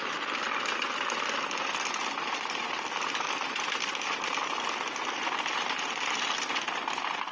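Many Hexbug Nano vibrating micro-robots buzzing and rattling against the plastic tracks and walls of a Hexbug habitat set, a steady dense clatter.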